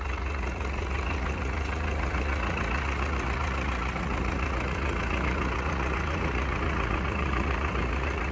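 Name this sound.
tractor engine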